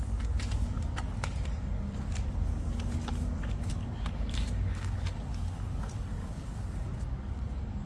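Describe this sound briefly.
Scattered footsteps and small clicks and rattles over a steady low rumble.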